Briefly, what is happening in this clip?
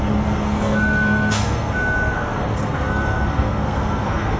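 A heavy vehicle engine running steadily.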